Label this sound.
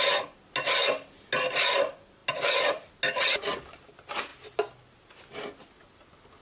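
file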